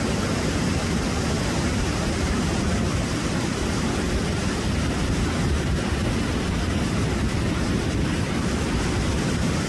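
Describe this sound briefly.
Steady rush of running water, a mountain stream or waterfall close by.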